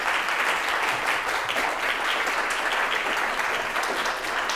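Audience applauding in a lecture hall: many people clapping steadily.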